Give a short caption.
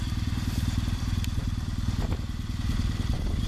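Kawasaki W650's air-cooled vertical-twin engine idling steadily through an early-type Nasert Trad aftermarket muffler with no catalytic converter.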